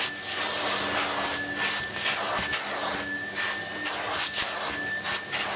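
Numatic tub vacuum cleaner running with a steady high whine, its hose nozzle drawn back and forth over a dusty cloth filter, each stroke swelling the rush of suction.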